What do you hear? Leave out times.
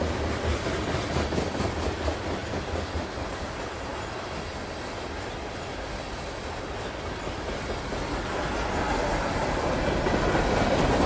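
Freight cars of a long mixed freight train rolling past close by: a steady rumble of steel wheels on rail with rapid clicking over the rail joints, growing louder and quieter in slow waves.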